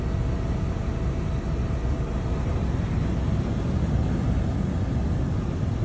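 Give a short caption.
Helicopter in flight heard from inside the cabin: a loud, steady engine and rotor rumble with a faint, steady whine over it.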